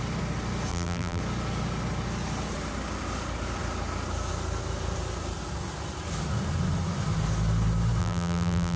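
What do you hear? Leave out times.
Scania CN270UB city bus's five-cylinder diesel engine running as the bus drives, heard from inside the cabin as a steady low rumble.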